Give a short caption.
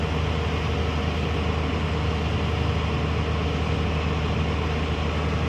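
Watermaster amphibious dredger's diesel engine running steadily while its excavator arm digs, a low, unbroken drone.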